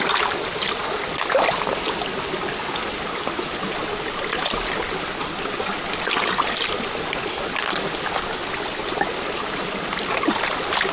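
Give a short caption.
Bare feet wading and splashing through a shallow, rocky stream over a faint steady trickle of running water, with irregular louder splashes and a few sharp clicks.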